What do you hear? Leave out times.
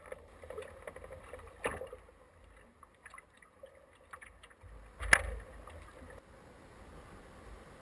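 Sea kayak moving through choppy sea: paddle blades dipping and splashing, and waves washing against the hull.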